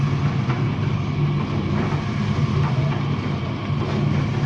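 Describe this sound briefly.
Salt grinding and packing machine running, its electric motor giving a steady low hum under a hiss, as the stirring arm works powdered salt in the steel hopper.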